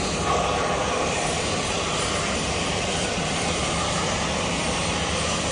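ABA blown film extrusion machine running during start-up: a loud, steady rush of air with a low, even hum underneath.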